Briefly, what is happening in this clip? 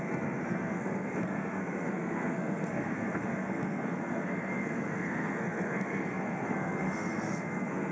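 Steady low cabin rumble inside a Boeing 777-300ER descending on approach: its GE90 engines and the rush of air past the fuselage, unchanging throughout.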